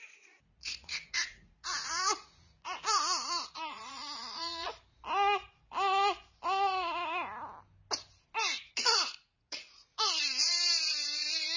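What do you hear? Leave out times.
Newborn babies crying.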